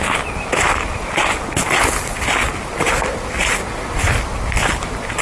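Footsteps on a sandy, gravelly dirt path at a steady walking pace, about two to three steps a second.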